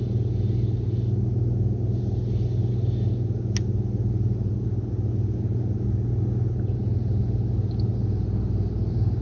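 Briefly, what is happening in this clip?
Steady low mechanical drone of a running motor, holding one even pitch throughout.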